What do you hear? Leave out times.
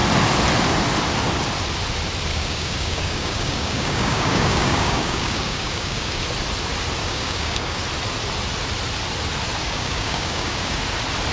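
Steady hiss of rain falling, swelling louder a few times, with a low rumble underneath.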